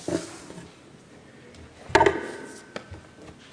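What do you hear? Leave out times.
Scattered light knocks and rustles from people moving about in a church sanctuary with wooden pews.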